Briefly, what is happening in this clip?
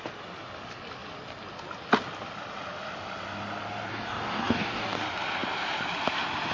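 Jeep WJ Grand Cherokee driving slowly through swamp water, engine running under a wash of splashing water from the tyres.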